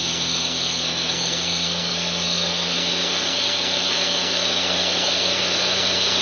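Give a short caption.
Cummins diesel in a third-generation Dodge Ram making a hard pull on a chassis dyno, breathing through a velocity-stack intake, while its 67 mm Taterbilt turbo whistles and climbs steadily in pitch.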